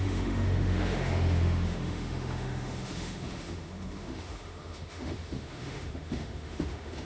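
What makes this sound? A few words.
vehicle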